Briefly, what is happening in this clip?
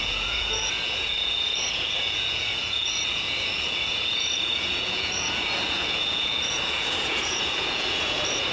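A dense, steady night chorus of crickets and other insects trilling, with one high, short chirp repeated at an even pace above it. Beneath it runs a low rumble of distant traffic, with a few faint rising and falling tones in the distance.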